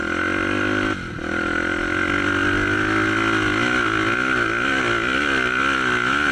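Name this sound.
dirt bike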